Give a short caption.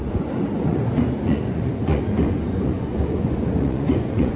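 JR East E231 series electric train running past along the platform, a steady rolling rumble with regular clacks of the wheels over rail joints.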